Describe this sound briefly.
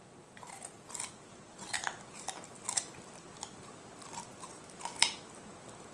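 A dog chewing a raw carrot.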